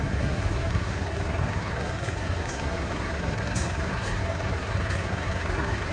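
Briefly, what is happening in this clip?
A vehicle's engine running steadily.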